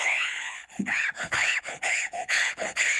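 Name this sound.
child scream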